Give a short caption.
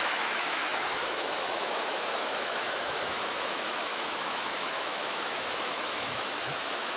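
River water rushing over rocks and boulders in shallow rapids.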